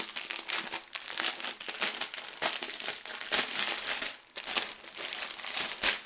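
Clear plastic wrapping crinkling in the hands as it is pulled open around a bundle of bagged diamond-painting drills, a dense run of irregular crackles.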